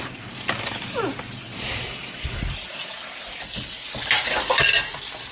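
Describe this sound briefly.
Handling noises from a freezer clean-up: scattered knocks and rustles as frozen food and containers are moved.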